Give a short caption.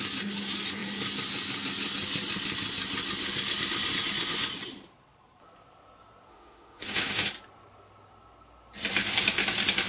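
Lego Technic mechanism driven by an electric motor: plastic gears and beams make a fast, dense rattling clatter over a steady low hum.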